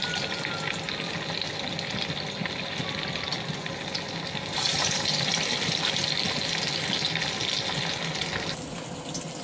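Lauki (bottle gourd) kofta deep-frying in hot oil in a kadai: a steady sizzle with fine crackling from the bubbling oil. It grows louder about four and a half seconds in and falls back near the end.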